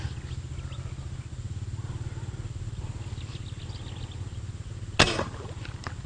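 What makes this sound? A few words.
fish flopping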